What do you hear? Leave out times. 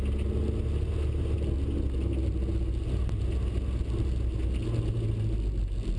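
A Toyota MR2 Spyder's 1.8-litre four-cylinder engine running at low speed, heard from inside the cabin as a steady drone.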